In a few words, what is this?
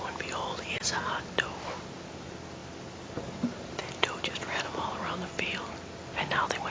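whisper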